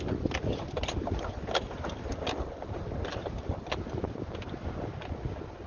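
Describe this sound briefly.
A vehicle driving along a rough dirt track: a steady rumble of engine and tyres, with frequent short rattles and knocks as it goes over bumps, and some wind on the microphone.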